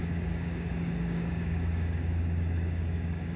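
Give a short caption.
Steady cabin drone of a Bombardier Q400's twin turboprop engines and propellers.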